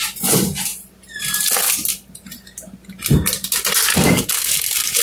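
Plastic zip-top bag crinkling and rustling as it is handled, with a few knocks and scattered clicks, busier in the last two seconds.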